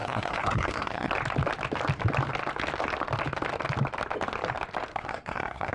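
A small group of people applauding, many hands clapping densely, then thinning out near the end.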